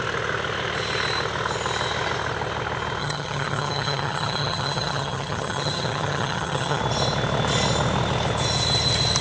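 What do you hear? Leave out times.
Diesel locomotive hauling a train toward the listener.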